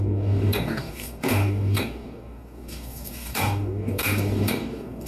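Three sharp clanks of metal kitchenware about two seconds apart, each followed by a brief low hum, as a knife cuts sausage rolls on a metal baking tray.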